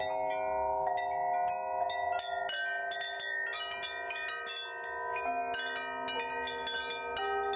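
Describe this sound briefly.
Aluminum solfeggio tuning tubes struck one after another, each ringing on with a long sustain so the pure tones overlap into a chime-like wash.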